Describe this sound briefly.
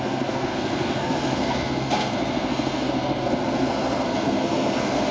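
Excavator-mounted log processor working: its diesel engine and hydraulics run steadily under load, with a few sharp knocks as the processing head handles logs.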